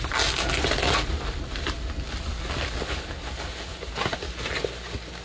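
Bubble wrap and a plastic mailer bag crinkling and tearing as a parcel is unwrapped by hand, with a burst of loud crackling in the first second, then lighter rustling.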